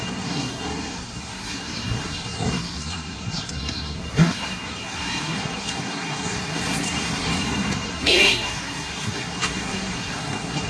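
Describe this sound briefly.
Suzuki Mehran's small three-cylinder engine and road noise heard from inside the cabin as the car drives slowly, with a few short knocks along the way.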